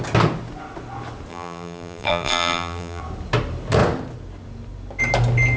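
Microwave oven in use: the door clicks open, there are a couple of knocks, and the door shuts with a loud clunk about four seconds in. Then short high keypad beeps sound and the oven starts running with a low steady hum.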